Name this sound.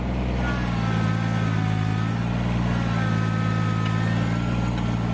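tractor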